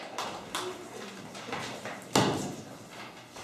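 Audience applause in a small theatre trailing off into a few scattered claps and knocks, with a single loud thump about two and a half seconds in.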